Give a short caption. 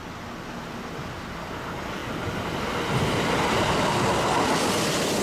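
Kintetsu electric train running at a station platform: an Urban Liner limited express pulling away, with a steady hum.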